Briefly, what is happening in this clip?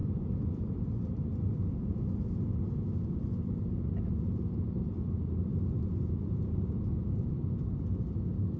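Inside the cabin of an Airbus A320-family airliner at takeoff power.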